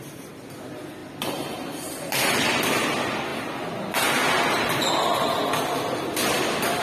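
Badminton rackets striking a shuttlecock in a doubles rally: about five sharp hits at uneven spacing, the loudest two about two and four seconds in, each echoing in a large hall.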